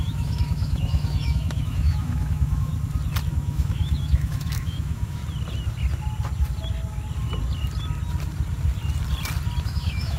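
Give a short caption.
Field ambience: a low, steady wind rumble with scattered short bird chirps and a few sharp clicks.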